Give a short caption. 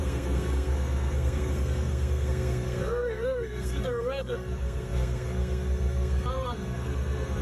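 Skid steer engine running steadily under throttle as the machine is driven.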